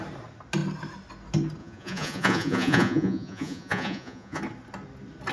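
Metal transmission parts clinking and scraping as a clutch drum and gear set are turned and jiggled by hand to line up their spline teeth and drop into the aluminium case of a 6T41 six-speed automatic transmission. Irregular clinks, busiest about halfway through and again near the end.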